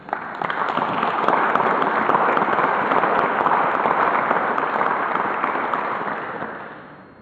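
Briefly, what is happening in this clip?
Audience applauding.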